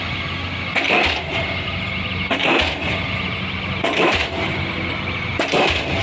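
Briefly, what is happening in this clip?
Diesel pile hammer driving a precast concrete pile.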